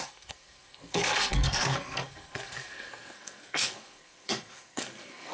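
A wooden door being handled: a cluster of knocks with one heavy thud about one and a half seconds in, then a few single sharp clicks.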